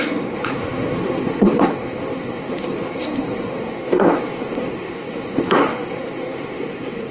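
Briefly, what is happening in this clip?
Small metal fishing-reel parts being handled during disassembly.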